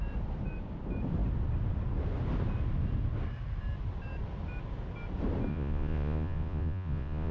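Wind buffeting the microphone outdoors: a heavy, gusting rumble that eases for a moment midway. Short, faint high-pitched chirps sound now and then on top.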